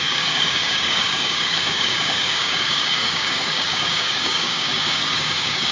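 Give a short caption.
Vertical band saw running steadily and cutting through a rain tree log, with a high whine over the machine noise.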